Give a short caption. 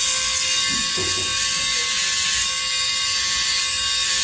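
Podiatry electric nail drill running at a steady speed, its rotary burr grinding down thick toenails infected with fungus, a constant high whine with a gritty scraping.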